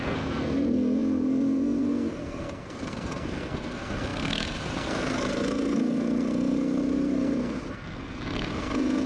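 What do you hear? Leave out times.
Dirt bike engine under way on a dirt trail, heard from the bike carrying the camera: the revs rise and fall as the rider works the throttle, with several brief easings-off.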